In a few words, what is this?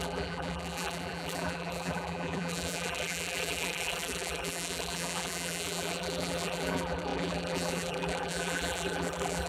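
outboard motor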